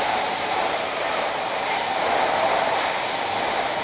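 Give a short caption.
E4 series Max double-decker Shinkansen moving past along the platform as it departs: a steady rushing whir, strongest in the mid range, with a light hiss above.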